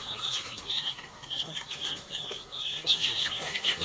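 A flock of Barred Rock chicks peeping continuously: many short, high chirps overlapping without a break.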